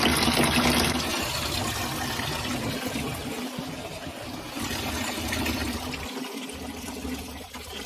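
Water draining out of a stainless-steel sink basin through its opened drain valve and down the PVC P-trap and drain line: a steady rush that slowly tapers off as the basin empties.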